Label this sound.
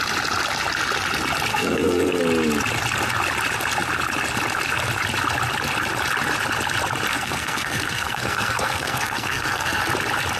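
pouring water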